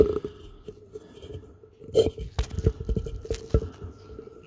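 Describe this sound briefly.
Handling noise: two short spells of small clicks and knocks.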